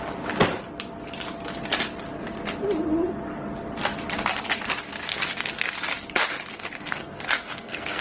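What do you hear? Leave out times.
Plastic snack wrapper crinkling and crackling in a rapid, irregular run as an individually wrapped mini cake is handled and worked open by hand.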